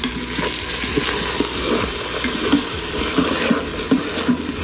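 Diced onion and poblano pepper sizzling in butter and oil in an Instant Pot's metal inner pot on sauté, softening as they cook. A stirring utensil scrapes and knocks against the pot now and then.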